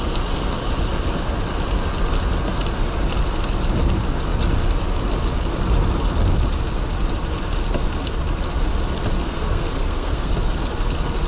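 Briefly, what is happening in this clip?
A car driving on a wet road in rain, heard from inside the cabin: a steady low rumble of engine and tyres with a faint hiss of water.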